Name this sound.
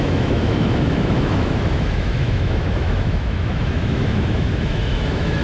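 motorcycle engine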